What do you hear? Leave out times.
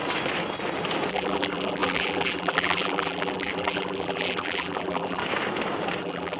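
A burning timber cabin: fire crackling steadily, a dense run of irregular snaps over a continuous rushing noise.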